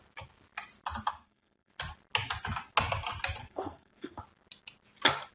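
Typing on a computer keyboard: a run of separate, irregular keystrokes as a short phrase is typed, with one louder keystroke near the end.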